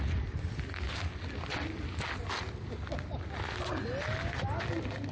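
Outdoor background: distant voices and footsteps over a low rumble, with a few sharp clicks or knocks near the middle. The clamped-on cordless drill is not running.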